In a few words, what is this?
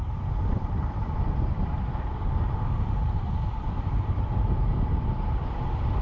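wind noise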